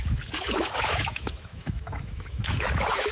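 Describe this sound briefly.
Splashing and squelching of footsteps through shallow water and wet mud, in several bursts.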